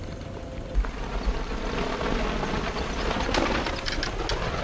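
A flock of ducks flying low overhead, a rush of wingbeats that grows louder from about half a second in.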